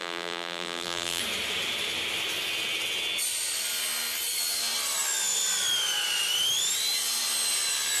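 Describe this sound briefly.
Table saw running and cutting plywood blocks, a steady whine with a noisy cutting rasp.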